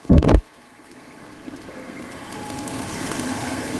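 Two loud thuds in quick succession right at the start, like the phone's microphone being knocked or handled, then a gap of dead silence and a steady faint hiss that slowly fades back in.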